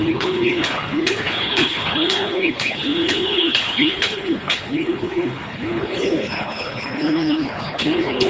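A bird cooing: a low call that rises and falls, repeated steadily about every three-quarters of a second. Faint higher chirps and light clicks sound over it.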